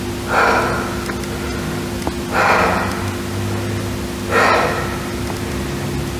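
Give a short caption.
A person breathing hard and audibly.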